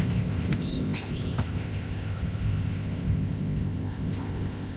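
Steady low drone of a running engine, with a couple of light clicks about a second in.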